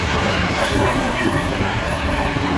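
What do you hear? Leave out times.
Road traffic on a roundabout.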